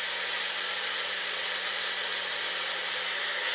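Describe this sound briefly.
Ninja personal blender running steadily, blending a spinach and cucumber drink.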